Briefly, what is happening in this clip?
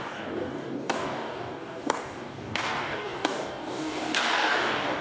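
Baseballs smacking into a catcher's mitt in a catching drill.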